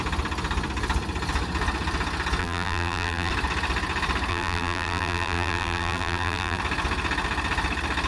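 Swaraj 744 XT tractor's three-cylinder diesel engine running steadily.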